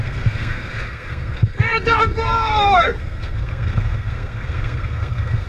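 Steady low rumble of high wind buffeting a helmet-mounted camera microphone aboard a boat. A crew member gives a long shouted call about one and a half seconds in.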